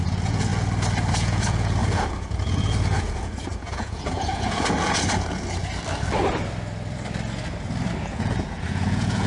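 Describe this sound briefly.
Small amphibious ATV engine running as the machine moves off through the water, with splashing.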